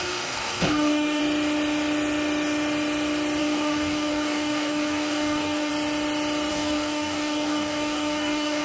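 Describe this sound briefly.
Vertical hydraulic baler's electric motor and hydraulic pump running with a steady drone.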